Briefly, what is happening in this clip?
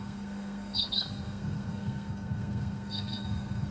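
Short, high bird chirps, a few scattered through.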